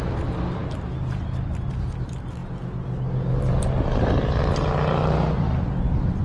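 A motor engine drones steadily, swelling louder and higher about three and a half to five and a half seconds in before easing off again.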